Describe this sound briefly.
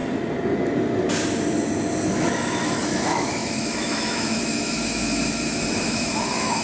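CNC milling machine cutting an aluminium part under flood coolant: the spindle and cutter run with a steady mechanical noise and the hiss of coolant spray.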